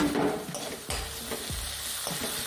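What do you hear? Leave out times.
Chopped onions frying in hot coconut oil in a kadai, sizzling steadily.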